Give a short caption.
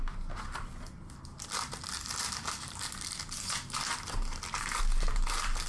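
Clear plastic shrink wrap being torn off a sealed trading card box and crumpled in the hands.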